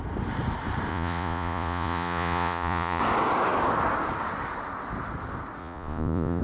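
An airliner passing: its engine noise swells, peaks about midway and fades away. Gusty wind buffets the microphone throughout, loudest near the end.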